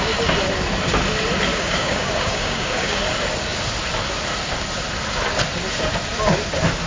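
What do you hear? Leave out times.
GWR 'Large Prairie' 2-6-2T steam tank locomotive working at low speed, steam hissing throughout.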